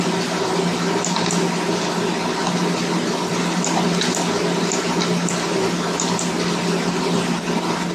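Scattered, irregular clicks of a computer mouse and keyboard, about a dozen, over a steady low electrical hum and hiss.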